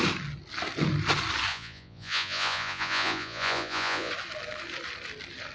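Clear plastic packaging bag crinkling and rustling in irregular bursts as hands handle an air pump wrapped in it.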